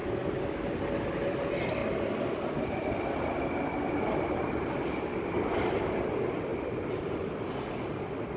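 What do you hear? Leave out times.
New Moscow metro train running.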